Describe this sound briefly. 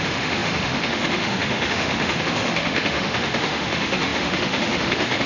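Freight train of rail tank cars rolling past, the steady noise of its wheels running on the rails with a clickety-clack over the rail joints.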